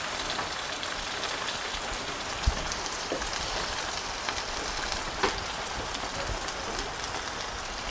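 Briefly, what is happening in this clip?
Diced potatoes with freshly added onion and garlic sizzling steadily as they fry in fat in a cazuela.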